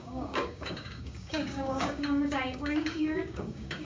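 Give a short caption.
Children's voices talking, mixed with scattered light clicks and knocks of small objects on tabletops.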